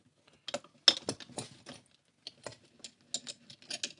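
Small metal clicks and clinks as a tri-clamp is fitted around a pump head's flange and handled into place, the sharpest click about a second in, a brief lull, then a quick run of lighter clicks.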